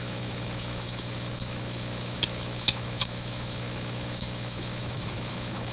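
Close-miked eating sounds from a mouth full of noodles: a handful of short, sharp wet clicks and lip smacks, irregularly spaced, the loudest one about a second in and another about three quarters of the way through.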